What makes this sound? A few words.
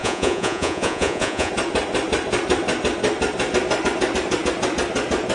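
machine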